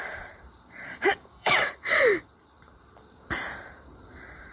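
A girl breathing heavily, out of breath from a strenuous climb. About one and a half seconds in, two sharp, loud bursts from her throat break the breathing.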